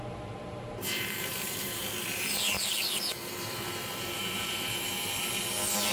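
Table saw with a dado stack running, then cutting into a wooden rail about a second in as the board is pushed across the blades to form a tenon. The louder cutting noise goes on until it drops off near the end, with the saw's motor still humming underneath.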